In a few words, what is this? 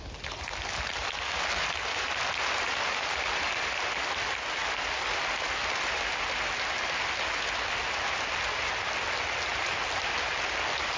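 crowd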